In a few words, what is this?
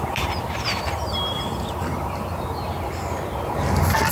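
outdoor ambience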